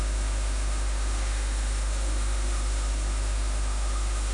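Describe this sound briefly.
Steady low electrical hum with a buzz of evenly spaced overtones, unchanging throughout, under faint hiss.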